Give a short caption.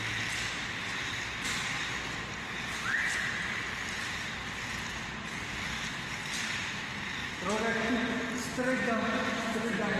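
Long-handled roller spreading wet epoxy floor coating, a steady wash of noise.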